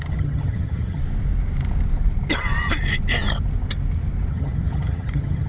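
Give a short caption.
Car engine and tyres rumbling steadily on a rough dirt road, heard from inside the cabin.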